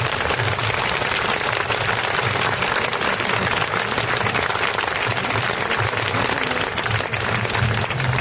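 Fireworks crackling densely and without a break: a fast, steady stream of small cracks.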